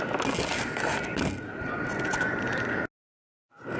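Rustling and a few knocks from a handheld camera being handled and set down, the loudest knock about one and a half seconds in. Near the end the sound drops out completely for under a second at an edit cut, then quiet room tone returns.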